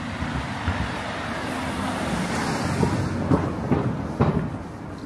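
A car passing on a city street: tyre and engine noise swells to a peak about halfway through and then fades, with a few sharp knocks in the second half.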